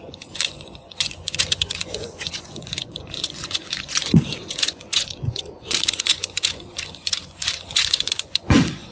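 Plastic toy bicycle model being handled, its pedal crank, chainring and wheels giving clusters of quick plastic clicks and rattles.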